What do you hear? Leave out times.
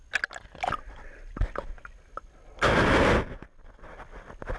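Action camera in a waterproof housing being handled and pushed down into river water.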